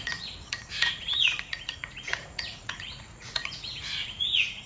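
Small birds chirping repeatedly, short calls that sweep up and down in pitch, with light clicks in between.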